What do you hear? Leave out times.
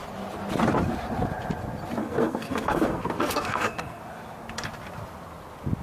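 Hands working a serpentine belt around a car's alternator pulley: irregular clicks, knocks and rubbing of rubber and metal.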